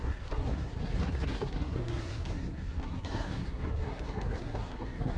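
Mountain bike riding fast down a rough dirt trail: a steady low rumble of wind on the microphone and tyres on dirt, with many quick knocks and rattles from the bike as it runs over bumps.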